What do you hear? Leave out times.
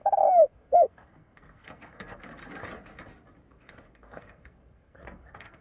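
Spotted dove cooing.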